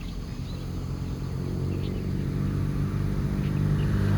大河社區, Sanwan Township - heavy locomotives
Mountain road, There was a lot of heavy locomotives in the morning of the holidays, The sound of birds, Binaural recordings, Sony PCM D100+ Soundman OKM II